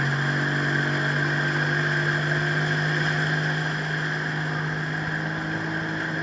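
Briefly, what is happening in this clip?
A 25 hp outboard motor throttling up from low speed.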